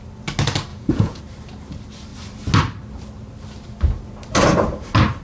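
A string of sharp thumps and knocks, about seven in six seconds, the loudest a little before the middle: a small ball striking an over-the-door mini basketball hoop's backboard and the door, mixed with feet landing on the floor after jump shots.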